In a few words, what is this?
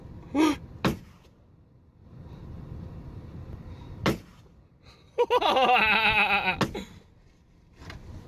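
gunshot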